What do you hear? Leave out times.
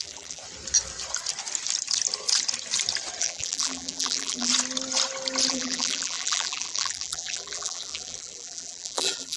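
Liquid poured from a steel cup into a steel plate of gram-flour batter while a bare hand mixes it, giving continuous wet splashing and squelching with many small crackles.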